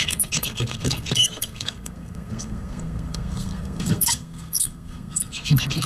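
Single-edge razor blade scraping excess cured windshield-repair resin off the glass: faint, irregular scratchy scrapes and ticks.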